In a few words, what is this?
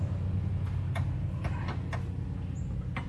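metal parts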